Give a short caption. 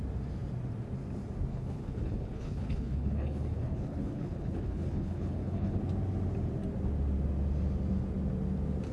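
Car running along a road, a steady low engine and road rumble that swells a few times.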